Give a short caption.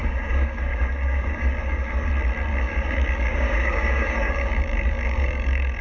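Steady travel noise of a moving vehicle, a loud continuous rumble with heavy low-end.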